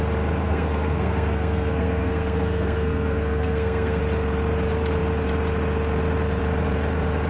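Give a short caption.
Steady engine-room drone of running ship's machinery, with a constant mid-pitched hum over a low rumble.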